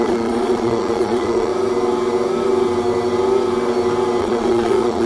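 Electric stand mixer running with a steady motor hum, mixing mashed baked potato and powdered sugar into a stiff candy dough.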